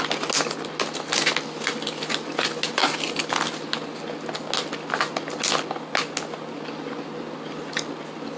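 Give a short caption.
Plastic resealable gum pouch being handled, crinkling in irregular bursts.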